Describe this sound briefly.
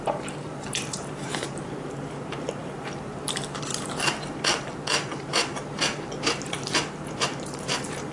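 Close-miked eating of jajangmyeon noodles.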